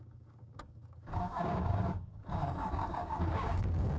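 Corvair air-cooled flat-six engine of a KR-2 homebuilt airplane being started. It turns over low for about a second and a half, catches loudly, dips briefly about two seconds in, then runs on and settles toward an even idle.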